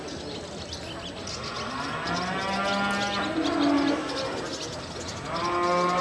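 Cattle mooing twice: a long moo starting about a second in, then a shorter one near the end.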